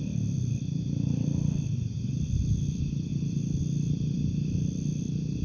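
Night chorus of crickets and other insects: a steady high trilling, with one chirp repeating about once a second. Under it runs a low rumble, with a short thump near the end.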